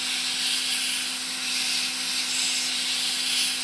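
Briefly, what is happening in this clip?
Hot air rework station running.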